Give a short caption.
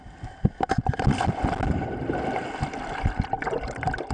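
Muffled underwater water noise.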